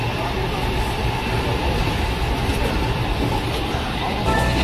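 Running noise of an electric commuter train heard from inside the car: a steady low rumble and rush of wheels on rail. A few steady higher tones join near the end.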